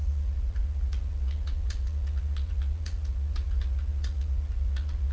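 Computer keyboard typing: irregular, separate key clicks as a short command is typed, over a steady low hum.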